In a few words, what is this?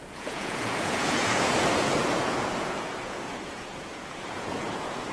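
ocean waves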